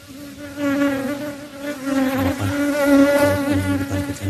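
Asian honey bees (Apis cerana) buzzing around a swarm cluster, the hum swelling and wavering in pitch as bees fly close past; louder from about a second in. The colony is restless, its bees flying about in search of their queen.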